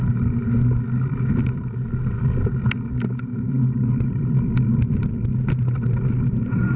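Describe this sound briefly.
Mountain bike ridden fast along a dirt trail, heard from an on-board action camera: a steady low buzzing hum with frequent sharp rattles and knocks as the bike rolls over bumps.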